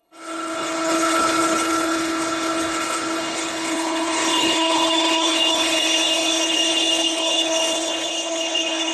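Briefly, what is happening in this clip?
Festool plunge router starting up and cutting a straight line through solid cherry, with a steady high whine.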